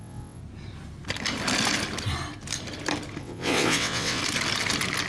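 Wooden toy train wheels clattering along wooden track as the engines and carriages are pushed by hand, in two rattling runs with a few sharp wooden knocks between them.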